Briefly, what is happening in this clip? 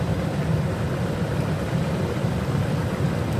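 A pan of curry boiling on the stove, a steady low rumble and bubbling.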